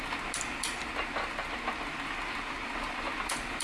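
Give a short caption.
Metal shaper running a power-fed cut across a flame-cut steel edge.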